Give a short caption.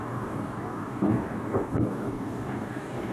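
Aerial firework shells bursting about 7 km away, heard as dull booms with a rumble between them. About nine booms come at irregular intervals.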